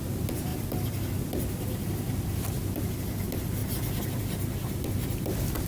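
Stylus writing on a tablet: faint scratching strokes broken by short, light ticks as the pen tip touches down, about nine of them at irregular intervals.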